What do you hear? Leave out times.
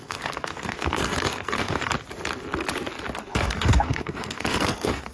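Clear plastic grocery bags and plastic food wrappers crinkling and rustling as items are handled and pulled out.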